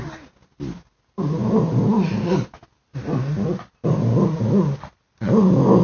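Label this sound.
dog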